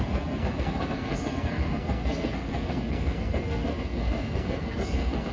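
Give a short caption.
A JR East commuter electric multiple unit in green-and-orange stripes rolling past, its wheels clicking over rail joints and points over a steady rumble.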